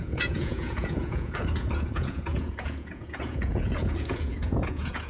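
Miniature railway diesel locomotive running as it hauls its carriages past, a steady low engine rumble with the rattle and clicking of small wheels on the track.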